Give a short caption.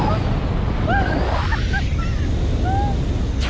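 Strong wind rushing over the microphone as a tandem paraglider swings through acrobatic 'roller coaster' manoeuvres, with a woman screaming and shrieking in many short cries throughout.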